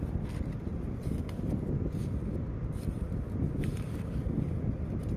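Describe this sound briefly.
Steady low rumble of wind buffeting the microphone on an open sand flat, with a few faint scrapes of a small metal hand trowel digging into wet sand.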